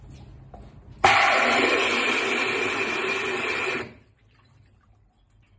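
Sink-mounted glass rinser spraying water up into a cup pressed down on it: a steady, loud rush of water that starts abruptly about a second in and cuts off sharply about three seconds later.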